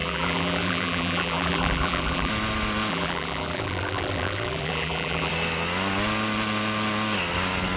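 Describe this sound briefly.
Toyan FS-S100 four-stroke single-cylinder overhead-cam model engine running in an RC car, revving up and dropping back again and again.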